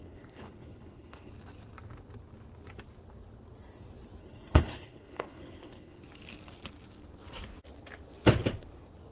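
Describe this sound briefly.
Scattered clicks and knocks of plastic trim and wire connectors being handled.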